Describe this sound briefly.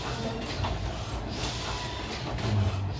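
A 1972 Heidelberg Windmill platen press running a hot foil stamping job, its mechanism cycling with a regular, rhythmic clatter.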